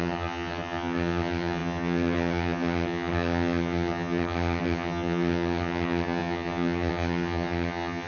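Electric fan running: a steady low hum with an even hiss over it.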